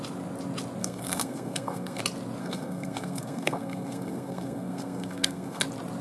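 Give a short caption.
Cats chewing and crunching whole raw day-old chicks, small bones cracking in irregular sharp clicks over a steady low hum.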